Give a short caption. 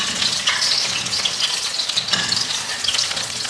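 Batter-coated bondas deep-frying in hot oil in a steel kadai: a steady, soft crackling sizzle, with a slotted spoon stirring them through the oil.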